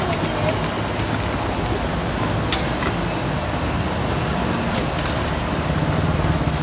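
Steady, loud background noise of a busy street market, with a few light clicks about two and a half and four and a half seconds in.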